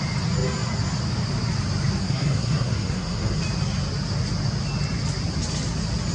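Steady outdoor ambience: a constant low rumble with a steady high-pitched drone and a few faint short chirps above it.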